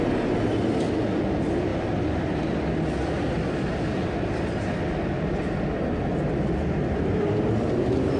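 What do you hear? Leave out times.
An old metro train pulling into an underground station, its wheels clattering and motors running loudly.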